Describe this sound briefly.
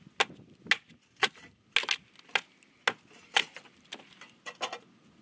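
Large bushcraft knife chopping into the wooden blade of a hand-carved paddle, taking off small pieces to thin it.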